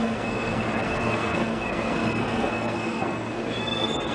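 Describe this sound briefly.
New York City Subway E train of R160 cars running alongside an underground platform: a steady rumble of wheels on rail with a steady motor hum.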